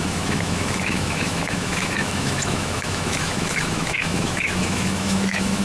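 A cat biting and chewing on a rubber grooming brush: a string of small, irregular clicks as its teeth catch the rubber bristles.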